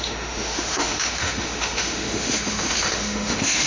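A Chihuahua rummaging among paper and plastic: faint rustling and scraping with scattered light clicks and taps, two sharper ones about a second in.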